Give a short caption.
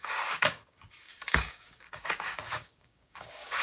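Cardboard toilet-paper-roll shapes and a cardstock cutout being slid and set down on a plastic cutting mat: scattered rustles and light taps.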